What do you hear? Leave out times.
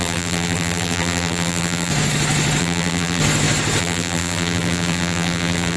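Large band sawmill running steadily as its blade cuts lengthwise through a teak log, a constant machine drone with a thin high whine over it.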